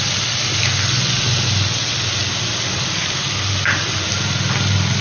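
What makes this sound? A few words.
frying pan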